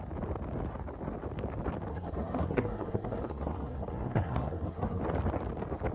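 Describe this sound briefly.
Strong wind buffeting the microphone aboard a lake passenger ship under way: a loud, uneven rumble.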